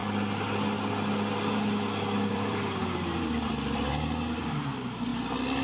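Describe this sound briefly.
Caterpillar D6R XL crawler bulldozer's diesel engine running steadily as the dozer pushes earth.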